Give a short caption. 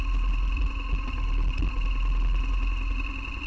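BMW R1200GS flat-twin motorcycle engine running steadily at low riding speed, a constant deep rumble with a few steady engine tones above it, heard close up from the handlebars.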